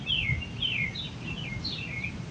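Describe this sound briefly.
Small birds chirping, a continuous chatter of short, quick high chirps over faint outdoor background noise.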